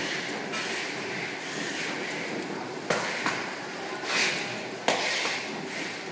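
Conveyor checkweigher for bottles running: steady clattering belt-and-roller noise with swells of hiss, and two sharp clacks, one about halfway through and a louder one about two seconds later, as plastic bottles pass through.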